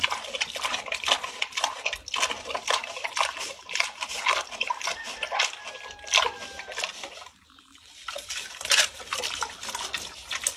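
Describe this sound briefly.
Domestic pig chewing juicy watermelon: a dense, continuous run of crunches and smacks.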